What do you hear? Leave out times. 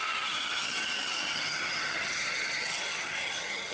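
Qatar Airways Boeing 787 jet engines during a landing. A pitched engine hum and rushing noise come first.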